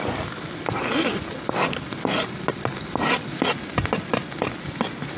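Knife chopping salad vegetables on a cutting board: a run of irregular sharp knocks, several a second, most crowded through the middle.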